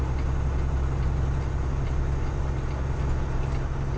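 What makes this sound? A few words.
truck engine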